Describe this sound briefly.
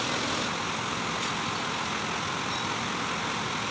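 Truck-mounted mobile crane's diesel engine running steadily while the crane holds a lifted steel load.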